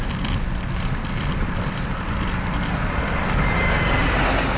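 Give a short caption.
Wind rushing over the microphone of a bike-mounted camera on a climb, a steady low rumble.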